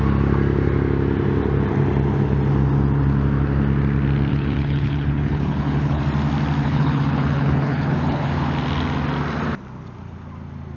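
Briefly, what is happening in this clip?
Vintage cars' engines running as the cars drive past one after another through a bend, the first one loud and close with a steady engine note.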